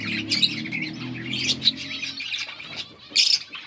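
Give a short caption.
A flock of budgerigars chirping and squawking in quick, overlapping bursts.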